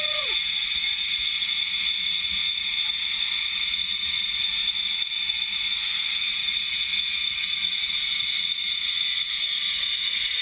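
Zipline trolley pulleys running along a steel cable: a loud, steady whirring hiss, with a faint tone that slowly falls in pitch and drops faster near the end as the trolley slows toward the landing platform.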